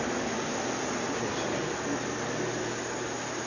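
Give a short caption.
Steady hiss with a low hum underneath, unbroken, with no distinct events.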